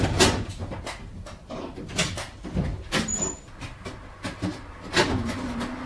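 Düwag GT6Z tram: irregular knocks and clatters, about one or two a second, over a steady low rumble.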